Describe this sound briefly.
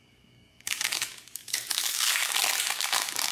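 Foil Pokémon booster pack wrapper crinkling as it is handled and torn open.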